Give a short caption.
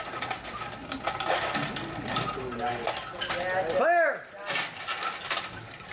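Metal chains, swivel hooks and carabiners of hanging grip handles clinking and knocking as a climber swings along them, in a quick irregular run of sharp clicks.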